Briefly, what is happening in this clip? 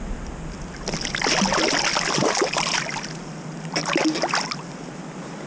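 A hooked trout splashing at the water's surface as it is drawn in to hand.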